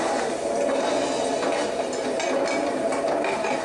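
Restaurant kitchen clatter: plates and metal utensils clinking and knocking in quick, irregular clicks over a busy background.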